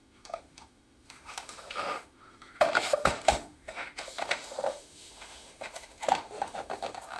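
Plastic toy tractor being handled: the plastic body and wheels rubbing and clicking in the hands, with a cluster of louder knocks about three seconds in.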